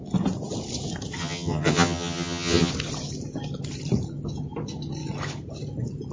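A fishing magnet on a rope dropping into lake water with a light splash about one and a half seconds in, then faint water sounds and a few soft knocks.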